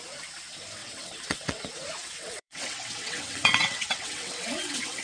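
Scattered knocks and clinks of metal cookware being handled, one cluster of clinks ringing briefly.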